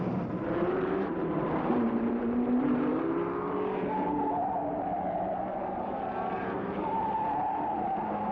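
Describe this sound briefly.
Several racing car engines revving and passing, their pitch rising and falling and overlapping.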